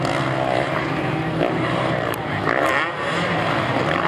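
Several motocross dirt bikes revving hard as they climb a hill. Their overlapping engine notes rise and fall in pitch with the throttle.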